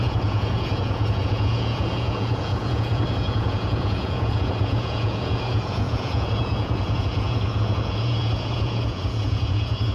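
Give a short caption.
Steady road and engine noise heard from inside a car driving at speed, with a constant low drone under the tyre rush.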